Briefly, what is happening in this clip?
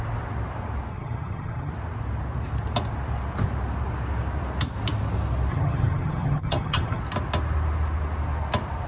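Socket wrench clicking and clinking on a car's rear wheel-hub bolts as they are run down and tightened.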